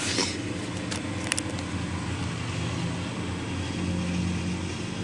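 A steady low mechanical hum with a constant background haze, and a few light clicks in the first second and a half.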